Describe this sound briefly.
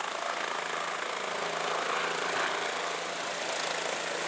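Air ambulance helicopter running loud and steady: rotor and turbine noise with a high whine on top.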